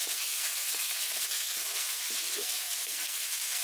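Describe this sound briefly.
Chopped onion, garlic, ginger and green chillies sizzling in hot oil in a metal kadai, with scattered scraping clicks of a wooden spatula stirring them.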